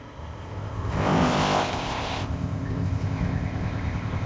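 Vintage Cadillac convertible's V8 engine revving up about a second in as the car pulls away, then running steadily as it drives off.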